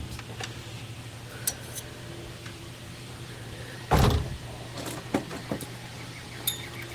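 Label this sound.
thump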